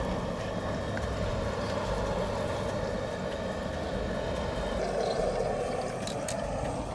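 Propane burner of an outdoor fish fryer burning steadily with an even roar. A couple of light clicks near the end.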